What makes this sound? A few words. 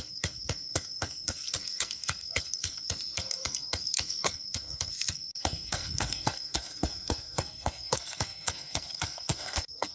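mortar and pestle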